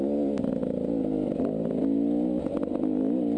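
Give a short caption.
Beta 300 RR two-stroke single-cylinder dirt bike engine riding a rough trail, its pitch rising and falling over and over as the throttle is worked. Scattered knocks and clatter from the bike running over bumps.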